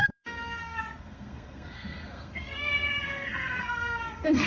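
Domestic cat meowing: a short meow, then a long drawn-out meow that slides slowly down in pitch, with a brief sharp cry near the end.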